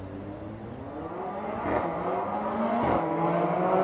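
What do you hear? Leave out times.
Mercedes-AMG A45's turbocharged four-cylinder with decat downpipe and Valvetronic catback exhaust, valves open in Sport mode, accelerating past.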